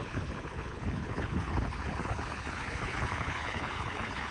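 Steady rumble and road noise of a vehicle travelling along a road, heard from on board.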